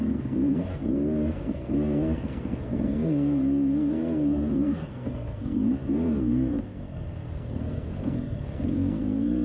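Dirt bike engine under way, revving up and dropping back again and again as the throttle is worked, its pitch rising and falling every second or so, with brief drops off the throttle near the middle.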